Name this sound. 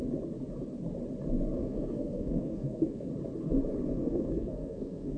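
underwater ambience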